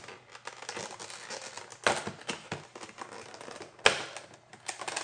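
Clear plastic clamshell packaging crinkling and crackling as it is pried open by hand. Three sharp cracks come about one and a half, three and a half and four and a half seconds in, the last the loudest.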